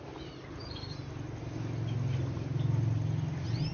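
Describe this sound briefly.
Small ornamental aviary birds chirping in short, scattered calls over a steady background.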